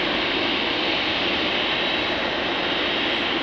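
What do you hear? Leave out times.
Four jet engines of a Boeing 747 freighter running at taxi power: a steady, loud rushing noise with a faint high whine above it.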